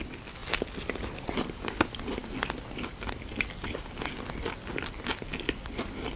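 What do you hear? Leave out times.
A person chewing a bite of McDonald's burger: a steady run of small crunching and chewing clicks.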